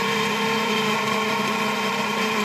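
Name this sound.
key cutting machine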